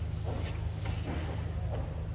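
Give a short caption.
Steady high-pitched insect chirring from the forest, over a constant low hum.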